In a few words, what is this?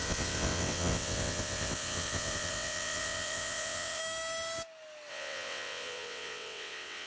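fidget spinner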